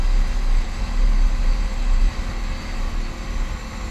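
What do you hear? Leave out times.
Can-Am Outlander ATV engine running at trail-riding speed, its pitch rising and falling a little with the throttle, over a constant low rumble of wind on the microphone.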